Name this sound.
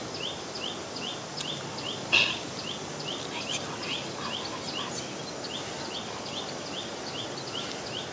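ambience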